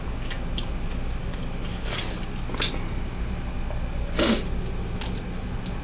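Steamed blue crab being picked apart by hand while eating: scattered small cracks and clicks of shell, with a louder one about four and a half seconds in.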